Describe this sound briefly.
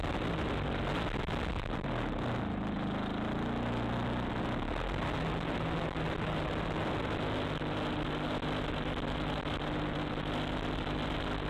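3W two-stroke gasoline engine of a large RC aerobatic plane running loud in flight, heard through an onboard camera with air noise on the microphone.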